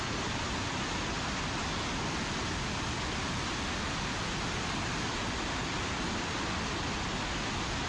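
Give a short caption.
Loud, steady rush of water, a waterfall or rapids heard up close.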